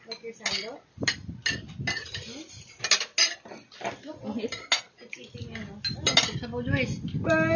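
Spoons and forks clinking and scraping against ceramic plates and a serving dish as food is served at a dinner table, in many short irregular clinks, with brief murmuring voices and a voice near the end.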